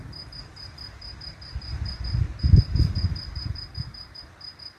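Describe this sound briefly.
A cricket chirping in a steady run of rapid, even high pulses.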